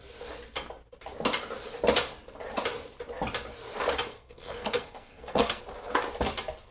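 Weighted crank and chain of a bicycle converted into a centrifugal air-compressor rig, spun by hand, rattling and clicking in a repeating rhythm of about one to two clatters a second as it is built up to speed.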